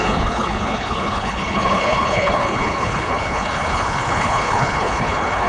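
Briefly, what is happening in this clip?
Electric suburban train pulling into a platform.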